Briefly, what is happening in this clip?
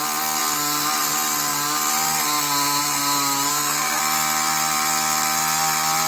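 Two-stroke gas chainsaw running at high throttle while cutting a tree limb. Its engine note holds steady for long stretches, shifting as it works through the wood.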